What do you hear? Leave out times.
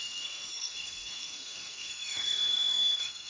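Plunge router running as it bores 20 mm bench-dog holes through a jig into the bench top. A steady high whine runs throughout.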